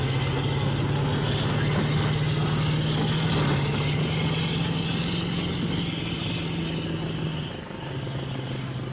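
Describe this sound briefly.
Assault Amphibious Vehicle diesel engines running under load, their low note stepping up and down in pitch with a thin whine climbing above it. The sound changes abruptly a few times.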